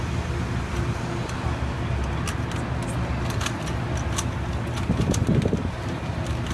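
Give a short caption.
Plastic Rubik's cube layers clicking in quick, irregular runs as they are turned, over a steady low mechanical hum.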